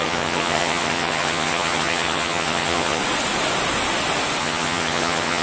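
Steady, even rushing of flowing water, like a mountain river running below, holding at one level throughout.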